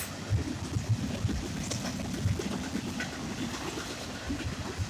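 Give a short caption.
Union Pacific freight train's cars rolling past: a steady low rumble with irregular clunks and clatter from the wheels and couplers.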